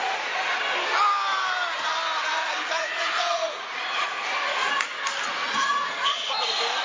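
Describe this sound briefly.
Crowd at an indoor basketball game: many spectators talking and shouting at once, echoing in the gym, with the thud of the ball bouncing on the hardwood court.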